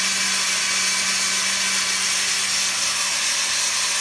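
Countertop blender running steadily, with a constant motor hum under its whirr, puréeing a red chile sauce until it is finely ground.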